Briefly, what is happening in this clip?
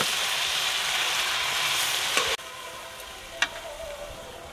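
Yogurt-marinated beef heart and kidney pieces sizzling steadily in hot ghee in a metal karahi, as the marinade's moisture fries off.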